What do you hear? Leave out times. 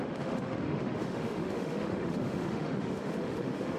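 Steady, dense din of many fireworks and firecrackers going off at once across a city: continuous popping and crackling with no single blast standing out.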